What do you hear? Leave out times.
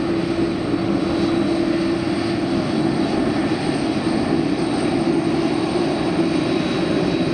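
Jet airliner engines running, a steady drone with a constant low hum and a high whine over it.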